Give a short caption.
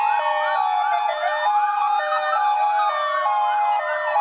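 Many emergency-vehicle sirens sounding at once from passing fire engines and ambulances. Slow wails and fast yelps overlap, with steady interrupted tones among them.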